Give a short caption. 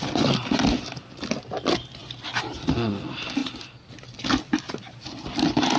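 A taped cardboard parcel being torn open by hand: packing tape ripping and paper and plastic crinkling.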